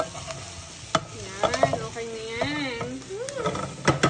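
A wooden spatula stirring and scraping crisp fried squid, onions and peppers in a nonstick frying pan, with a light sizzle. There is a wavering, voice-like hum in the middle and a quick run of sharp taps near the end.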